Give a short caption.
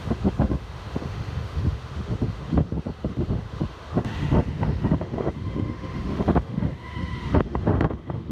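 A moving vehicle's engine and road noise as a low rumble, broken by repeated knocks and rattles.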